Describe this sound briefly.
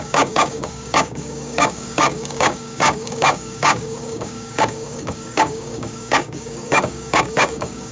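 Office printer at work: a steady motor whir.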